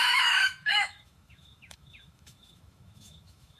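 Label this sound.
rooster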